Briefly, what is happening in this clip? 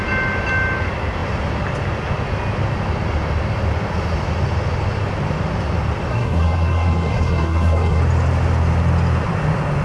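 Loaded crude oil freight train rolling past a grade crossing: a steady low rumble of the cars.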